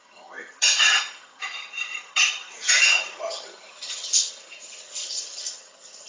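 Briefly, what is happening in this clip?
Metal knife and fork clinking and scraping against a plate while cutting into a rotisserie chicken.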